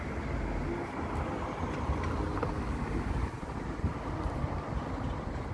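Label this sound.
ambient noise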